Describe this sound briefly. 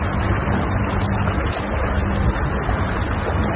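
Wind rumbling on the microphone over choppy sea waves.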